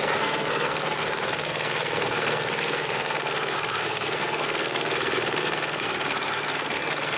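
Singtothong STT155 small tractor's single-cylinder diesel engine running steadily under load while it pulls a four-disc plough through the soil.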